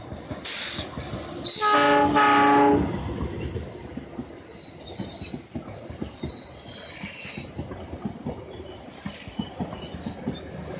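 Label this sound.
train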